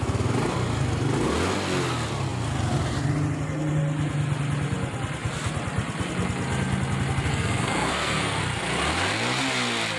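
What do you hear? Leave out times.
Honda Supra X 125 FI single-cylinder four-stroke engine running at idle.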